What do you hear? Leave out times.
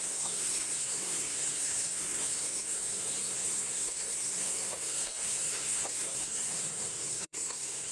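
Chopped onions and tomatoes sizzling in oil in a kadai while a steel slotted spatula stirs and scrapes them against the pan.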